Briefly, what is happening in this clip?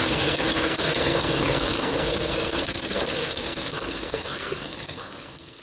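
Tap water running and splashing into a glass beaker of spent piranha solution in a stainless steel sink, diluting and flushing it away. The sound is steady.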